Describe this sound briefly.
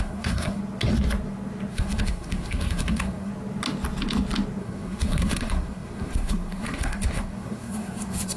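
Typing and tapping on a rainbow-backlit computer keyboard: an irregular stream of key clicks.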